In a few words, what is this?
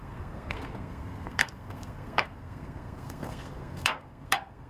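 magnet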